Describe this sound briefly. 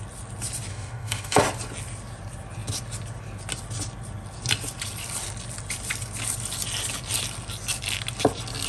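Chef's knife cutting soaked wood ear mushrooms on a wooden cutting board.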